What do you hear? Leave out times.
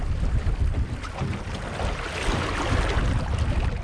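Gusty wind buffeting an action camera's microphone on a Streaker sailing dinghy's deck, with water rushing along the hull.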